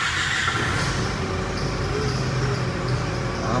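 Nissan diesel engine of a 2015 Veam 6.5-tonne truck just started, settling into a steady idle.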